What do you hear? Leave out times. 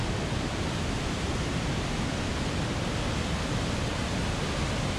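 Augrabies Falls on the Orange River in flood: a huge mass of water pouring over the falls in a loud, steady rush of noise, heaviest in the low end.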